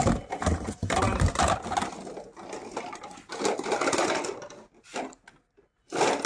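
Hard plastic PVC pipe fittings clattering and knocking together as they are handled and packed, a quick irregular run of clicks and rustles that stops for about a second near the end before starting again.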